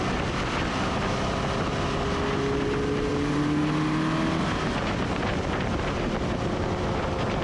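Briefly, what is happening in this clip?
Subaru BRZ's 2.0-litre flat-four engine driving at track speed, its pitch rising several times and dropping back as it accelerates and shifts. A steady roar of wind and tyre noise on the low-mounted camera sits under it.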